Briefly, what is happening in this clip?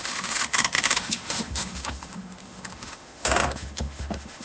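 Hands rubbing and pressing tape onto a foam model airplane wing, with repeated short bursts of tape being pulled and smoothed down, patching the damaged wing.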